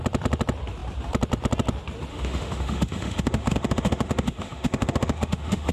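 Paintball markers firing rapid strings of shots, several long bursts with short pauses between them.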